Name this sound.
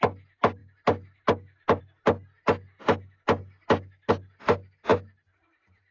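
handsaw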